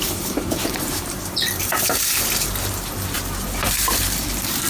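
Hot salt-crusted pork belly sizzling steadily in a makeshift biscuit-tin oven while the metal tin and pan are handled, with a few sharp clanks, two about one and a half seconds in and two more about three and a half seconds in.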